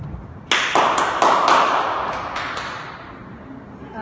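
A short burst of clapping from a small group of people. It starts abruptly about a second in and dies away over the next two seconds.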